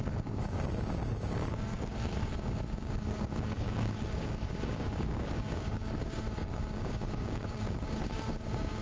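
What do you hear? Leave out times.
Quadcopter drone's electric motors and propellers running steadily, heard through its own on-board camera, with a low hum, a rushing hiss and some wind noise on the microphone.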